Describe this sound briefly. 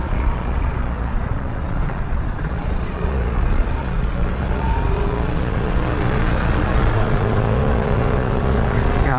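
Mondial Wing 50cc scooter engine running while riding in city traffic.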